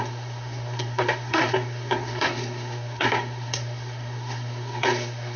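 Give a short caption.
Screwdriver clicking and tapping against a motherboard screw and the steel PC case as the screw is worked into its standoff.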